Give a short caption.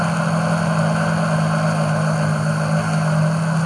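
DJI Phantom 4 Pro quadcopter's motors and propellers humming steadily while it hovers, heard from just beneath it.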